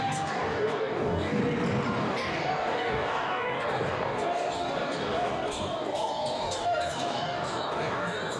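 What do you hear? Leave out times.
Live basketball game in a gym: players, coaches and spectators shouting over one another, with a ball dribbling on the hardwood court, all echoing in the large hall.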